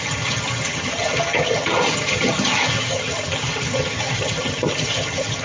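Thick tomato sauce of a pork stew simmering and bubbling in a non-stick frying pan while a metal spatula stirs it, scraping against the pan a few times, with one sharp clack of the spatula near the end.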